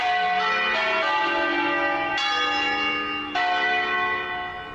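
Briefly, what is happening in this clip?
Five church bells of a peal cast by Angelo Ottolina in 1947, swung and rung in a Bergamasque 'concerto solenne'. Quick runs of strokes at several pitches are broken by pauses in which the ring dies away.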